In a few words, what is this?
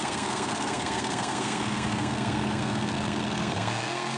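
race car engine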